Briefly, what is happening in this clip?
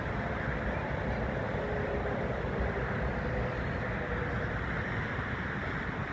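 Steady rumble and hiss of distant jet aircraft and airport ground noise, with wind buffeting the microphone.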